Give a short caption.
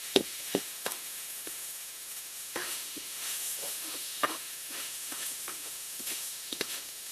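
Potatoes and coconut frying in a wok, sizzling while being stirred, with sharp clicks of the stirring utensil striking the pan.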